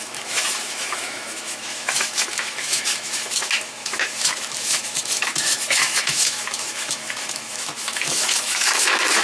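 Plastic cover film of a diamond painting canvas crinkling and rustling under the hands, with scattered soft clicks and a louder rustle about eight and a half seconds in.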